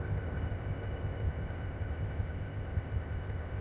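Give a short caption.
A pair of NYSW diesel locomotives idling: a steady low drone with a fine, rapid throb and a faint steady high whine.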